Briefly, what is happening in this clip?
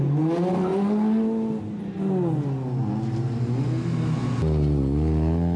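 Car engines revving and accelerating away one after another, their pitch rising and falling again and again.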